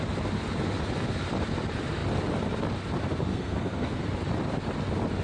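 Steady wind rush buffeting the microphone of a handlebar-mounted camera on a Honda CTX700N motorcycle, with the bike's 670 cc parallel-twin engine and road noise running underneath at a steady highway cruise of about 40–45 mph.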